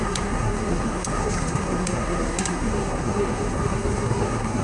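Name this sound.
machinery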